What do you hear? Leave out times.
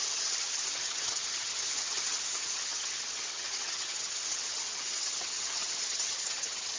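Dry-aged T-bone steaks sizzling steadily in aluminium grill trays on a grill.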